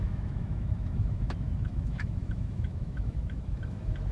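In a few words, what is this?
turn signal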